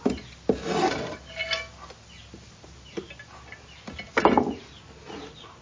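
A heavy iron lathe part being turned over and set down on a wooden pallet: several knocks and scrapes of metal on wood, with a brief ringing metal clink about one and a half seconds in.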